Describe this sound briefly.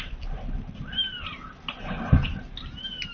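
Newborn kitten mewing.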